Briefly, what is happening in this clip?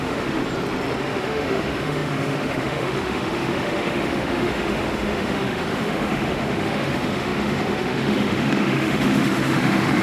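Ikoma Cable funicular in motion: the haul cable running over the track pulleys as the car approaches, a steady rumbling whir that grows louder.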